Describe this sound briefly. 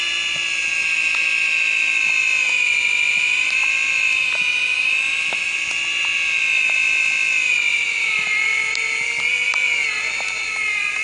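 A sharp click.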